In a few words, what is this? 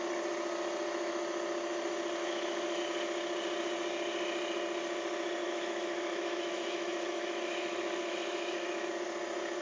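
wood lathe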